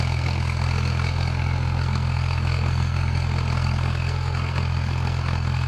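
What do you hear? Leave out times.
Vintage Ford tractor engine running at a steady speed while pulling a tine cultivator, a constant low drone that does not change in pitch.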